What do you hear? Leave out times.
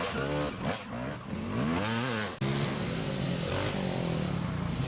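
Off-road motorcycle engines revving up and easing off again and again as the bikes climb and pick their way along a muddy trail, the pitch rising and falling with each burst of throttle. The sound changes abruptly a few times as one rider gives way to the next.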